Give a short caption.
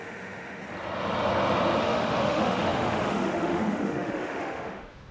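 Semi trucks passing close by one after another on a highway, each a rising rush of diesel engine and tyre noise that swells and fades, with a steady low engine drone underneath.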